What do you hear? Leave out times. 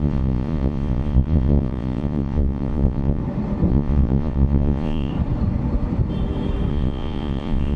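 Road travel noise, a steady rumble of wind and traffic, broken by short vehicle horn toots.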